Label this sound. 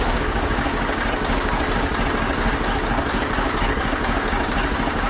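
tractor engine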